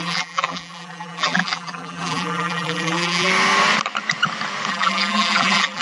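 Polaris SKS 850 snowmobile's two-stroke twin engine running, growing louder and rising in pitch over several seconds, over a steady hiss with scattered sharp clicks.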